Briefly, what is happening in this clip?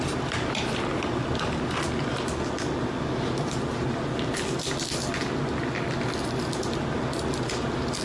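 Snow crab legs being cracked and snapped apart by hand.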